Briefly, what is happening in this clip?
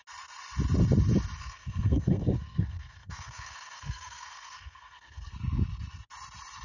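P-SB7 spirit box sweeping the radio band.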